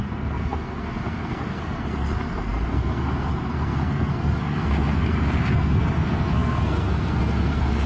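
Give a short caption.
Heavy diesel earthmoving machinery, a wheel loader and bulldozer, running steadily under load, with a faint high whine that wavers in pitch.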